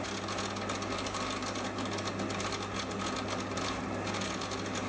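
Mini lathe running at about 300 RPM while a high-speed-steel trepanning tool cuts a circular groove into the face of a thick aluminium workpiece: a steady hum from the lathe's drive with a noisy, even cutting sound over it. The cut is running smoothly but slowly.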